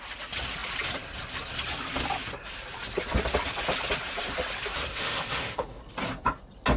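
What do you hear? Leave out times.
Kitchen tap running into a stainless-steel sink while dishes are rinsed and scrubbed under it.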